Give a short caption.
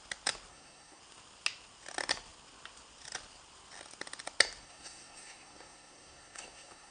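Morakniv 106 carving knife paring thin shavings from a fresh maple spoon.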